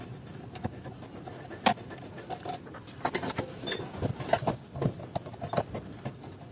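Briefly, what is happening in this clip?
Hand screwdriver working screws out of a DVD player's sheet-steel case: scattered light metallic clicks and taps at an uneven pace.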